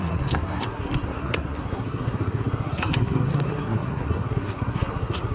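A motorbike engine running with a steady low rumble, under a dozen or so sharp, irregular knocks of large knives cutting tuna against a wooden chopping block.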